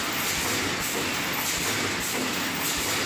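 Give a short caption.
Automatic reinforcing wire mesh welding machine running: resistance welds firing across the steel mesh as it advances. The noise is loud, dense and steady, with rapid repeated clicks.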